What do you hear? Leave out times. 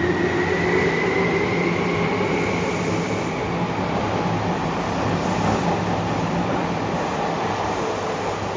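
Tokyo Metro Ginza Line subway train running, with steady rumbling noise from the wheels and track.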